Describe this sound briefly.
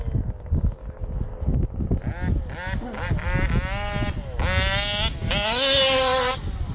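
Engine of an HPI Baja 1/5-scale RC buggy, a 50cc BZM two-stroke, revving up and down as the car drives.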